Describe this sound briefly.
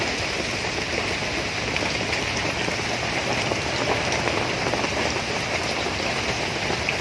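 Steady rain falling on garden foliage and wet ground, with occasional single drops ticking out of the hiss.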